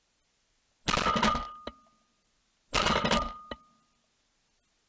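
Two shotgun shots about two seconds apart, recorded at close range by a gun-mounted camera. Each shot is followed by a short, sharp click.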